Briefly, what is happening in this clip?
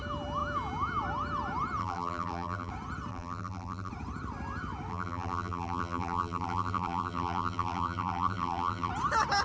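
Police siren yelping, a fast up-and-down wail, over the low rumble of idling engines.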